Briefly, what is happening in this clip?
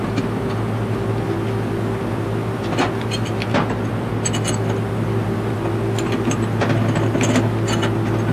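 Scattered metal clinks and knocks as a homemade threaded-rod spring compressor is worked on a Triumph GT6 front coil spring and damper, over a steady low hum.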